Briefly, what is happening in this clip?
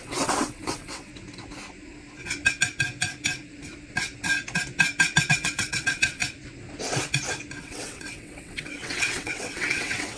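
Eating utensils scraping and clinking against a bowl in quick runs of strokes, the bowl ringing with each run.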